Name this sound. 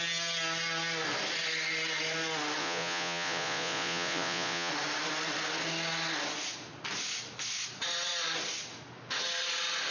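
power tool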